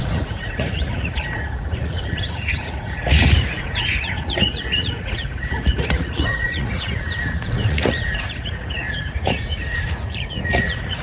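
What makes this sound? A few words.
ambience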